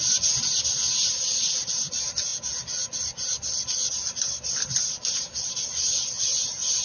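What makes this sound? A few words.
paper rubbing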